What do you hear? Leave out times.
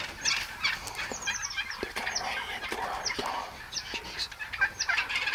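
A flock of wild turkeys calling over one another: strutting toms gobbling amid a constant chatter of many short calls.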